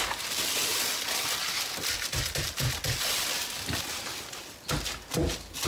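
Plastic bubble wrap crinkling and rustling as it is handled, loudest in the first second or so, with scattered small clicks and a couple of light knocks about five seconds in.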